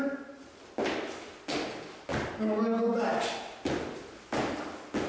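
Feet landing on a concrete floor in repeated two-footed lateral hops, about seven thuds spaced roughly 0.7 s apart, each echoing in a large room.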